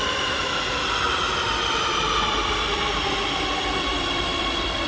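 A Madrid Metro electric train pulls into an underground station. Its motors whine in several tones that slowly fall in pitch as it slows, over a steady rumble of wheels on rail.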